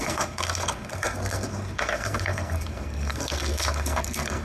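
Plastic Mini Brands capsule halves clicking and clacking against each other and the table as a capsule is pulled open, with the rustle of its paper wrappers: a series of sharp, irregular clicks.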